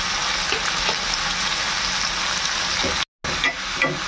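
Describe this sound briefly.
Curry frying and sizzling in a pan, with a spatula scraping and stirring now and then.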